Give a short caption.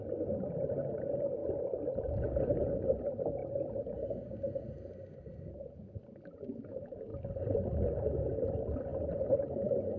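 Scuba breathing through a regulator heard underwater through a camera's waterproof housing.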